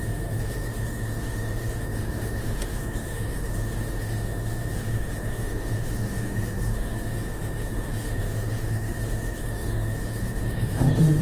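Steady electrical mains hum with many even overtones throughout, under quiet room tone, with a short voice sound about ten and a half seconds in.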